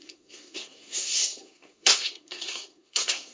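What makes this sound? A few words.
plastic cabinet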